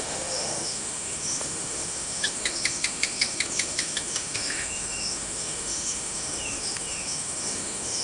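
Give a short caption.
Insects trilling steadily at a high pitch in an orchard, a dense continuous chorus with a fine pulsing texture.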